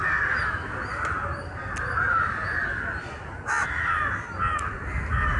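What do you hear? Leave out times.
Crows cawing over and over, several calls overlapping with hardly a break.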